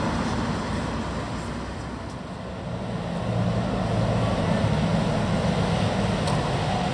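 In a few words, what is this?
road traffic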